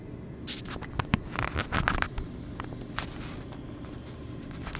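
Handling noise from a phone camera being moved and repositioned: a quick flurry of rustling and sharp clicks, then a few scattered clicks, over a steady low hum.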